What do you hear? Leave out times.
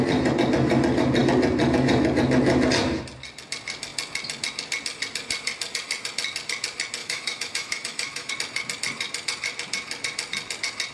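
Rapid, even mechanical clicking in the stage dance's soundtrack.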